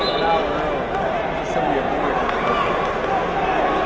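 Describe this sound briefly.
Crowd of spectators talking and shouting at once in a large indoor arena, many voices overlapping with no single clear speaker.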